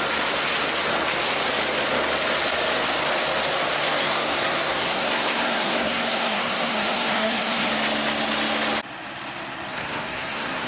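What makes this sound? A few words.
tractor engine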